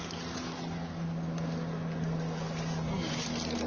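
A steady engine hum from a distant motor, with its pitch shifting slightly about three seconds in, over wind noise on the microphone.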